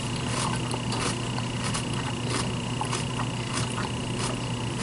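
A person chewing a mouthful of salad with the mouth closed: soft, irregular crackles and clicks several times a second over a faint steady hum.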